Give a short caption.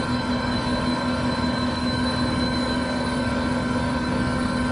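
Helicopter engine and rotor noise heard from aboard the aircraft: a steady, unchanging drone with several held whining tones, some high-pitched.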